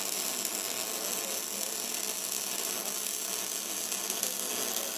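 MIG welder arc crackling steadily as the gun lays a bead on metal plate, throwing sparks.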